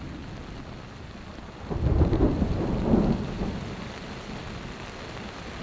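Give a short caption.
Steady heavy rain with several low rolls of thunder.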